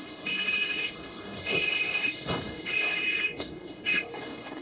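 Rear-door warning buzzer on a GAL EH200 bus's Ventura doors, sounding three evenly spaced buzzes of about half a second each, a little over a second apart. Two sharp clicks follow the last buzz.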